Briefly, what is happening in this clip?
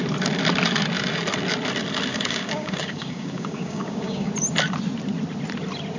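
Hard plastic tricycle wheels rolling over a concrete sidewalk: a steady rattling rumble with scattered sharp clicks.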